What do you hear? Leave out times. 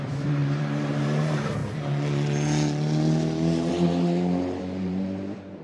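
Porsche 911 RSR race car's air-cooled flat-six held at raised revs, the pitch stepping up and down between steady engine speeds.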